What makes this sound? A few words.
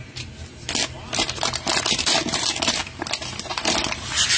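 card pack wrapper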